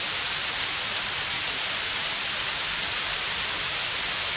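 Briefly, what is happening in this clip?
Waterfall and stream water rushing over rocks: a steady, loud hiss, strongest in the high end, unchanging throughout.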